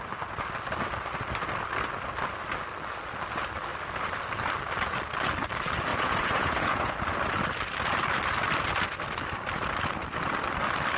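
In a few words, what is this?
wind noise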